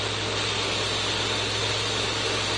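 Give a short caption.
Black & Decker jigsaw switched on: its motor whine rises as it spins up, holds steady.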